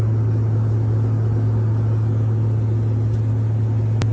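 Steady drone of a jet airliner's cabin in flight, a low hum of engines and rushing air, with one brief click near the end.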